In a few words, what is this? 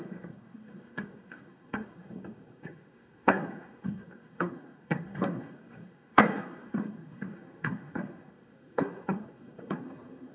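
metal tapping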